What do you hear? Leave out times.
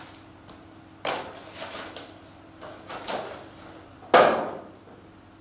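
Sealed foil packs of trading cards and their boxes being handled on a table: several separate knocks and rustles.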